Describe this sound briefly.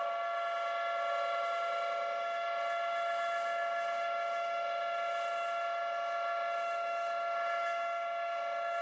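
Federal Signal 3T22B tornado siren sounding its steady Alert signal during a test: a loud, held chord of several tones that neither rises nor falls, its loudness swelling and fading slightly.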